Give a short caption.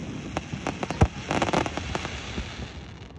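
Aerial fireworks shells bursting overhead.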